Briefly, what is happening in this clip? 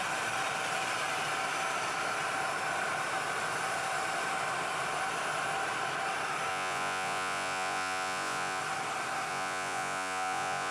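A Gulfstream G650ER business jet's turbine running steadily on the ground: a rushing hiss with a steady high whine over it.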